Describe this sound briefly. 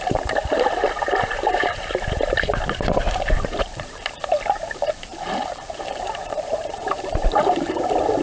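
Underwater sound picked up by a submerged camera.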